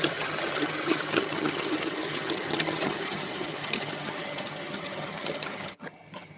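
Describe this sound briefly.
HO-scale model train running along the track.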